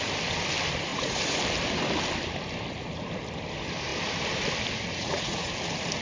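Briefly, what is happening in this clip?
Small surf waves lapping onto a sandy beach.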